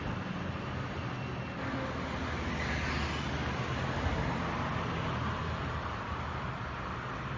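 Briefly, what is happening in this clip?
A clustered honeybee swarm buzzing close to the microphone, a dense steady hum.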